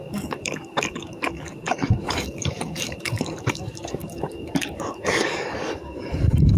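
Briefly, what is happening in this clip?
Close-miked chewing and wet mouth sounds of a person eating tilapia fish curry with rice by hand, with moist squishing as the fingers mix the curry-soaked rice.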